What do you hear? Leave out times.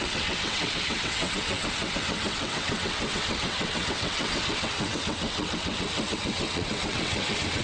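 LMS Ivatt Class 2MT 2-6-0 steam locomotive approaching and running past with a train of coaches, with a steady hiss of steam and a fast, even rhythm.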